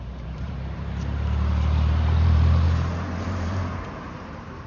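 A motor vehicle passing close by on the road: a low engine hum with tyre noise swells to a peak about two and a half seconds in, then fades away.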